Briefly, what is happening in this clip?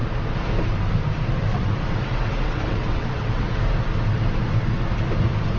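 John Deere 6155R tractor's six-cylinder diesel engine running steadily, heard from inside the cab as a continuous low drone.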